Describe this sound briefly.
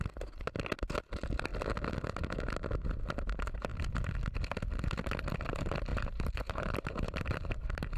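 Handling noise from a loose action camera.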